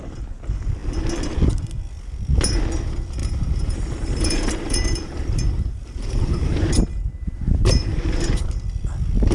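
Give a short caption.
BMX bike ridden fast around a dirt pump track, heard from a chest-mounted camera: wind rushing over the microphone and tyres rumbling on packed dirt, with irregular knocks and rattles from the bike over the rollers.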